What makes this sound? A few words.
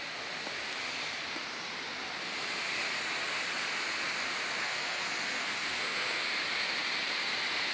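rushing water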